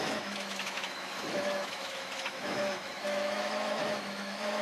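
Rally car driving at speed on a forest stage, heard from inside the cabin: engine drone and road noise under a steady hum.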